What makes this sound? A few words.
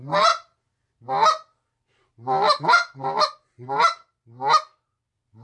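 goose call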